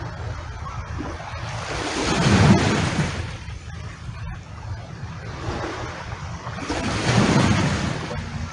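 Small waves washing in and sloshing among the rocks and a rock pool on a stony shore, a rush of water that swells twice, about two and a half seconds in and again near the end.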